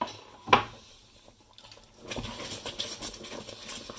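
A wooden spoon stirring chunks of cheese into a thick white sauce in a stainless-steel saucepan, scraping around the pan. A couple of sharp knocks come in the first second, and the steady stirring starts about two seconds in.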